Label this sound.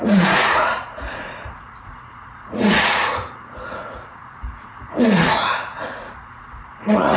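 breathing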